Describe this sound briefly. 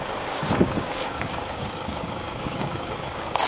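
A four-wheel-drive vehicle's engine running under a low, steady hum as it crawls over loose rock and gravel, heard from inside the vehicle, with the crunch and rumble of tyres on stones. Occasional sharp knocks come from the wheels and suspension striking rocks.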